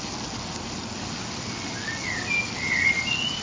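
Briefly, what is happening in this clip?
Small model steam engine running fast, a loud steady mechanical buzz with a constant pitch.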